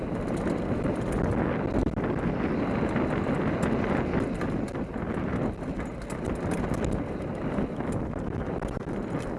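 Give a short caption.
Hardtail mountain bike descending a dirt forest trail: tyres rumbling over leaves and dirt, with irregular rattling knocks from the bike as it hits bumps.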